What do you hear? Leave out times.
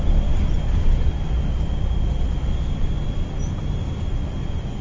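Passenger bus engine and road noise heard from inside the cabin while driving.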